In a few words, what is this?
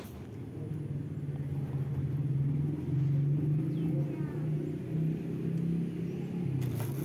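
engine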